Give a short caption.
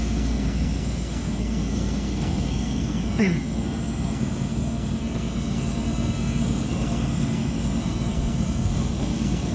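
Heavy wrecker's diesel engine running steadily as it lifts the overturned trailer on its boom.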